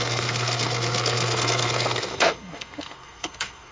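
Early-1970s Bernina Record 830 sewing machine running steadily, its motor humming under a fast even rhythm of stitches as it sews a dense zigzag. It stops about two seconds in, followed by one sharp click and a few softer clicks.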